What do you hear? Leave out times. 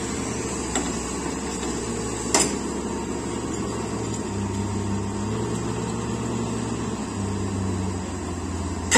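Komatsu PC130F crawler excavator's diesel engine running under load as the machine climbs onto a low-bed trailer, its note stepping up and down as the hydraulics work. Sharp knocks come now and then as the steel tracks and undercarriage bump onto the trailer.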